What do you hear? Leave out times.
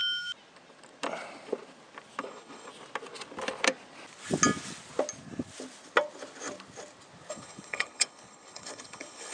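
Metal clicks, knocks and rattles of steel tiller tines being fitted by hand onto the rotor shaft of a Texas motor cultivator.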